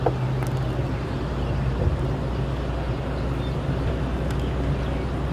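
A steady low engine drone, running evenly, with a few faint clicks over it.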